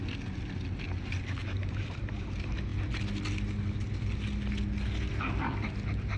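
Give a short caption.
Pembroke Welsh corgi puppies making small sounds.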